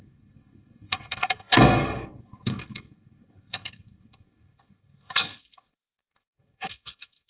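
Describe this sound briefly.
Small metal screws, washers and nuts clicking and clattering against a plastic dispenser housing as they are fitted.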